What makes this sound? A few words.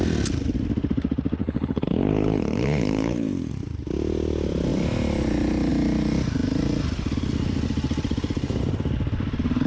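dirt bike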